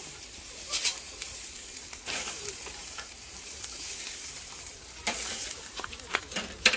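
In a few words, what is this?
grilling meat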